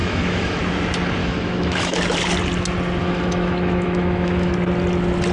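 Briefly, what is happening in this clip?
Steady hum of a boat's motor, with water splashing and dripping and a few sharp knocks on the boat.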